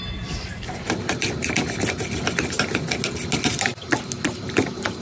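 Wooden chopsticks clicking against each other and tapping a stainless steel bowl while tossing sliced chicken breast cartilage: a quick, irregular run of light clicks starting about a second in, thinning out near the end.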